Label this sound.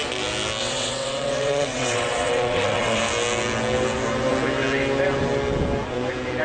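scooter engine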